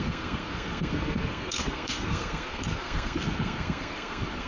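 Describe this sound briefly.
Plates and cutlery clinking.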